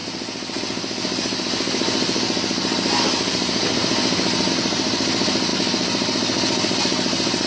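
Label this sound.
band saw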